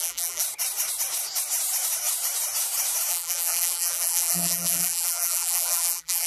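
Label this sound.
bird chicks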